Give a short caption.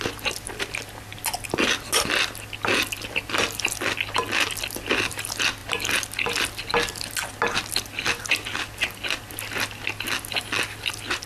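Close-miked chewing of spoonfuls of curry rice: a steady run of wet mouth clicks and smacks.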